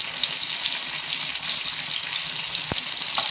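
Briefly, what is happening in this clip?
Masala-coated seela fish (barracuda) shallow-frying in hot oil in a pan, the oil sizzling steadily with fine crackling bubbles.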